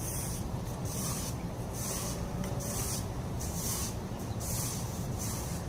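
Broom bristles swishing across tiled paving in regular sweeping strokes, about one a second, over a low steady hum.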